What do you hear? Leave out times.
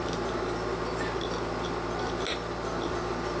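Fork clinking and scraping on a small plate while mashing red chilies into salt.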